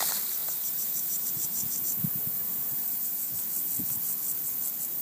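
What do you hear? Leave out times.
Insects stridulating in meadow grass.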